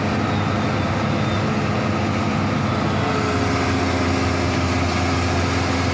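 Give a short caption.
Hitachi hydraulic excavator's diesel engine running steadily, its note shifting slightly a few times.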